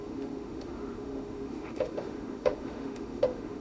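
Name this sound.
paper tapping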